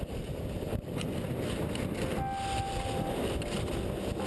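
Wind rushing over an action camera's microphone while riding fast across snow behind a kite: a dense, steady low rumble, with a couple of knocks about a second in.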